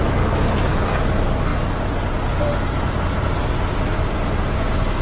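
Heavy diesel engines running with a steady low rumble, heard from inside a semi-truck's cab as a wheel loader works alongside, setting a lumber load onto the flatbed.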